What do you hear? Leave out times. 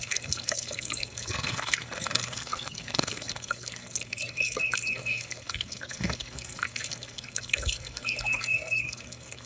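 Water trickling and dripping off stones into a shallow pebbled bird pond, with bouts of splashing as a yellow-rumped warbler bathes and flaps its wings in the water.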